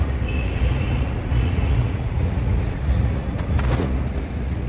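Insects, likely crickets, keep up a steady high-pitched trill at dusk over a low rumble.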